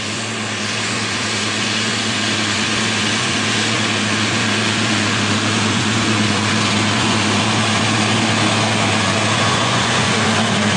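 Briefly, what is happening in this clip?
New Holland TM120 tractor's diesel engine running steadily under load while pulling a seed drill, growing louder as it approaches.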